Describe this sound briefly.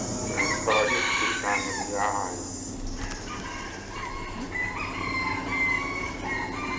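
A rooster crowing.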